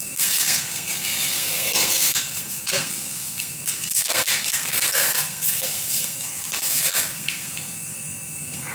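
A utility knife slitting the packing tape on a cardboard mailing box, and the cardboard flaps being worked open: a string of short, sharp scraping and tearing sounds over the first seven seconds or so, loudest about two and four seconds in.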